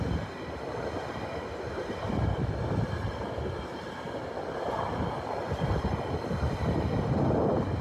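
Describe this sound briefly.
Empty container flat wagons of a freight train rolling past, with the steady rumble and clatter of steel wheels on the rails.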